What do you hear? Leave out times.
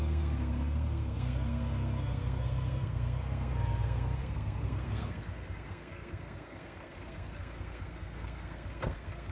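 Diesel engines of heavy earthmoving machines, a bulldozer and dump trucks, running steadily.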